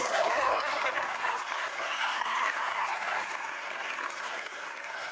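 Audience applauding and cheering. The clapping breaks out suddenly right after a spoken line, with a few shouts over it in the first seconds, and eases slightly toward the end.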